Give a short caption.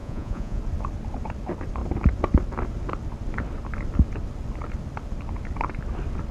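Pembroke Welsh corgi chewing and biting at a treat on the floor: irregular small crunches and clicks of the mouth, spread through the whole stretch.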